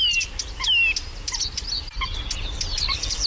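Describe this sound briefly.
Birds chirping and singing in a busy chorus.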